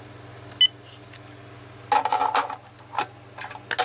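A Uniden EXI2960 cordless phone handset gives one short high key beep about a second in. From about two seconds in come a run of sharp plastic clicks and knocks as the handset is handled and set into its charging cradle, over a low steady hum.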